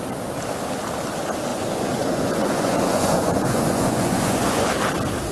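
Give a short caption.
Sea surf breaking and washing up the shore.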